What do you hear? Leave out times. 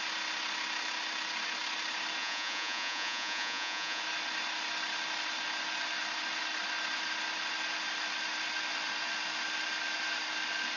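Electric food processor running steadily at one even pitch, its blade blending a blueberry-balsamic purée while olive oil is drizzled in through the feed tube to emulsify the vinaigrette.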